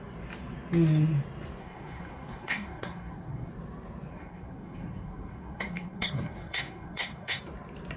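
Metal spoon clinking and scraping against a ceramic plate while cutting into a slice of kunafa: one sharp clink about two and a half seconds in, then a quick run of about six clinks near the end. A brief vocal murmur about half a second in.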